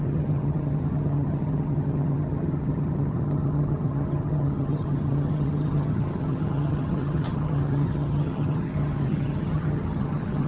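Airliner cabin noise in cruise flight: a steady, low rush of the engines and the air streaming past the fuselage.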